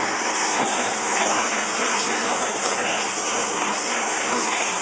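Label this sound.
running water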